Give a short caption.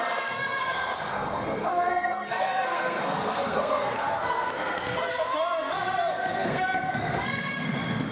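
A basketball being dribbled and bouncing on a hardwood gym floor, with short high sneaker squeaks, in a large echoing gym.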